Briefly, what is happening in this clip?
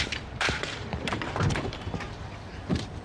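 A run of sharp knocks and clatters.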